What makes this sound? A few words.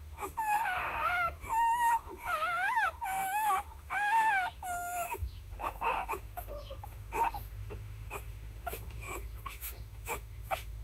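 puppy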